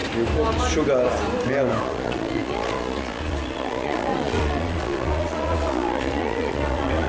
:jaramanah: :at another iraqi bakery: - twentyfour
Syria, 29 October 2008